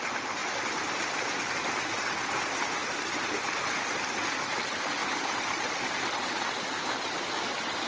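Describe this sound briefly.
Mountain river flowing fast and steadily, with an even, continuous rush of water.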